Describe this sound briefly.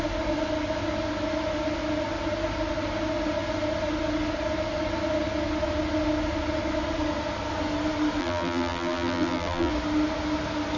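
Factory Five Cobra roadster's engine idling with its electric cooling fans running: a steady low rumble under a held, whining hum of a few steady tones.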